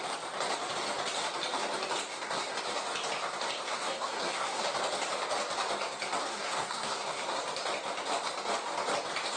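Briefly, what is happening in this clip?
Ice cubes rattling inside a stainless steel cocktail shaker being shaken hard, a rapid, even clatter of ice against metal. The shaker is packed to the top with ice for chilling the drink.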